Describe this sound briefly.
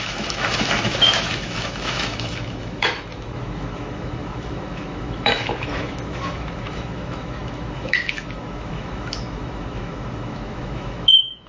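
Kitchen utensils clattering as a metal ladle spoons fruit in a milky syrup from a plastic bowl into a glass of ice. A rustling, clattering stretch comes first.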